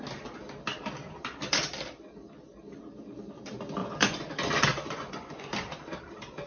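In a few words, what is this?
marble run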